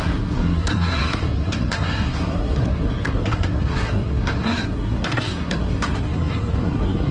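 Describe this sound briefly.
Raw eggs cracked by hand one after another against the rim of a large steel frying pan: a run of sharp, irregular taps over a steady low rumble.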